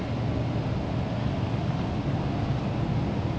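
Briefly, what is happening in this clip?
Steady background hum and hiss, a low hum under an even noise.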